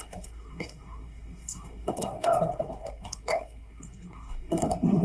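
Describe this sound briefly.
Screwdriver driving the small T5 and T3 Torx screws that hold a MacBook Pro's cooling fans: faint clicks and scraping in three short spells, with a faint hum under the last two.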